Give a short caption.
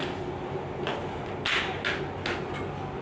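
A few faint, irregular taps and clicks in a quiet room.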